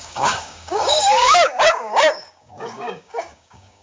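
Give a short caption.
Mudhol hounds barking and whining: short sharp barks mixed with long yelping whines that rise and fall in pitch.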